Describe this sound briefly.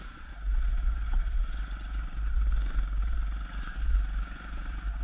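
160cc pit bike engine revving up and down while riding over a rough dirt track, with wind rumbling on the helmet microphone.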